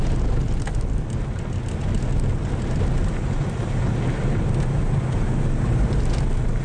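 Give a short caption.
Car driving on a gravel road, heard from inside the cabin: a steady low rumble of engine and tyres on the loose surface.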